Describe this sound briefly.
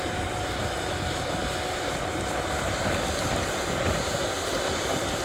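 Plantma X forestry planting machine running as it works across the ground.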